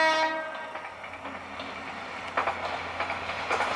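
KiHa 2300 diesel railcar giving one short horn blast, then running toward the listener with its wheels clattering over the rail joints, growing louder as it nears.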